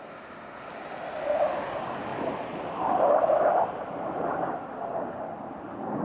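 Jet engine noise from a formation of an F-22 Raptor, an F-35A and an F-86 Sabre flying past. It is a rough, unpitched rumble that builds from about half a second in, is loudest around the middle and wavers in level.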